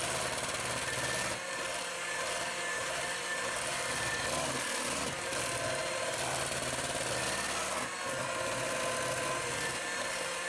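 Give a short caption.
Electric hand mixer fitted with a single beater, running steadily at a constant pitch as it beats thick pumpkin bread batter in a stainless steel bowl.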